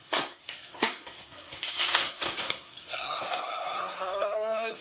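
Cardboard shipping box torn open by hand: tape and cardboard ripping and crackling in a series of sharp tears. From about three seconds in, a man's drawn-out, rising vocal sound takes over.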